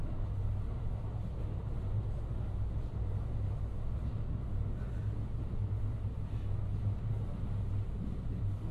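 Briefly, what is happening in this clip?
Interior running noise of a JR West 223-series electric train at speed: a steady low rumble of wheels on rail, heard from inside the passenger car.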